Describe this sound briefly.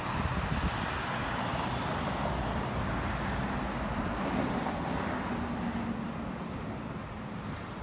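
Steady outdoor background noise, an even rumbling hiss like distant traffic.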